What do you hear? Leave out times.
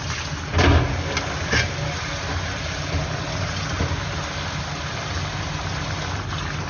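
Pot of shrimp and vegetable soup bubbling at a boil, with several sharp clinks and knocks of the pot and its lid.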